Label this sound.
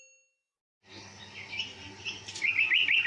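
songbird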